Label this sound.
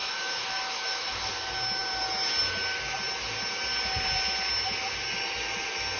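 handheld vacuum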